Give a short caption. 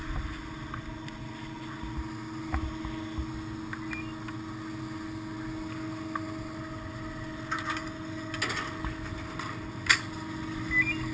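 Steady hum of a Poma surface lift's station machinery, with scattered sharp clacks and knocks.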